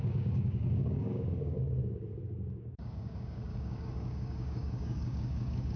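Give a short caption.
Car engines running with a low, steady rumble.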